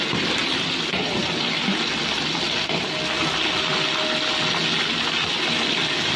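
Marinated chicken pieces deep-frying in hot oil in a metal pot: a loud, steady sizzle and bubbling, with a few sharp ticks in the first two seconds.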